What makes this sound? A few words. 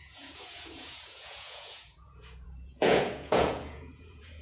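rubbing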